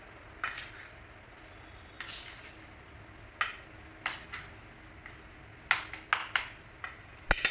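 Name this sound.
spoon and bowl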